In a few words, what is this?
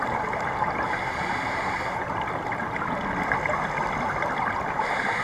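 scuba bubbles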